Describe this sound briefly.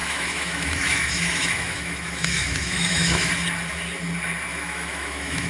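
Industrial CNC cutting machine working on 5 mm plywood: a loud steady hiss over a low motor hum.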